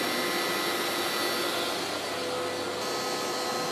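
DeWalt router running as the spindle of an X-Carve CNC, its spiral upcut bit climb-cutting a circle into walnut-veneered MDF. It makes a steady whine over a rushing cutting noise.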